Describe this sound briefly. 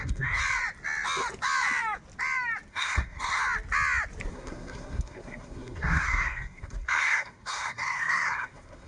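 A flock of house crows cawing, many calls overlapping in bouts of several caws with short gaps between. A few low thumps stand out.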